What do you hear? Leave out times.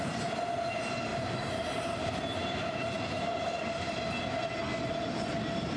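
Double-stack intermodal freight train's well cars rolling past close by: a steady rumble of steel wheels on rail, with a steady high-pitched ringing tone held over it.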